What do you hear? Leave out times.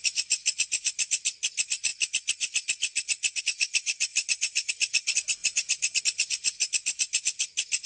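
Walang kecek, a bush cricket (katydid), calling in a fast, even run of shrill raspy chirps.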